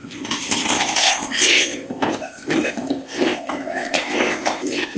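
Biting into and chewing a piece of raw cucumber: a sharp bite at the start, then irregular crisp crunches and wet mouth sounds.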